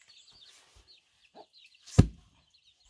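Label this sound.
digging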